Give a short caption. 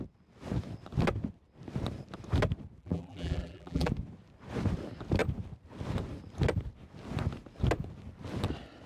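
Repeated hammer blows driving a stake into the ground beside a raised garden bed.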